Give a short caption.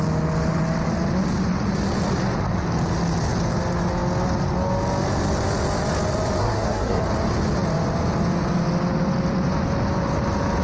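Race car engine at full throttle, its pitch climbing steadily and dropping back at each gear change, over constant loud background noise.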